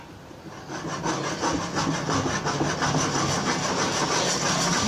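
Unpopped popcorn kernels rattling and sliding around inside a lidded stainless steel pot as it is shaken on the burner. It is a quick, rasping rattle that starts about a second in.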